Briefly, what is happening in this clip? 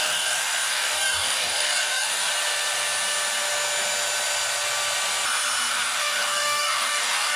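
CNC router spindle running at high speed, a steady whine over hiss, as a ball-nose bit mills a groove into plywood.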